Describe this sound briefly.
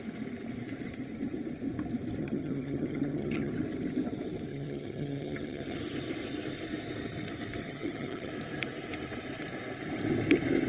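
Muffled underwater ambient noise picked up through a diving camera's waterproof housing.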